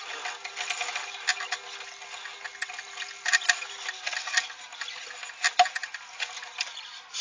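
Hands rubbing and sliding over the face of a metal surface plate, a dry scratchy scraping with several sharp clicks and knocks of metal on metal.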